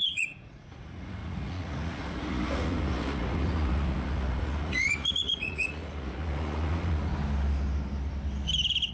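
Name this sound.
thrush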